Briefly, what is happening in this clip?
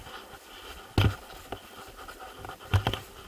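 Fabric and harness gear rubbing and scraping close to a camera microphone, a steady rustle broken by a few sharp knocks.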